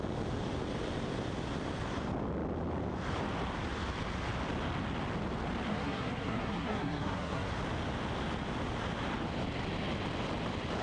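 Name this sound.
wind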